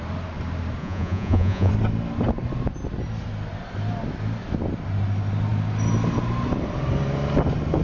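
Tuk-tuk engine running under way, its low note swelling in spells of a second or two as the driver accelerates, over a steady rush of road and traffic noise.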